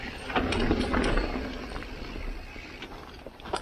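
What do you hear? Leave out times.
Mountain bike rolling down a rocky dirt trail.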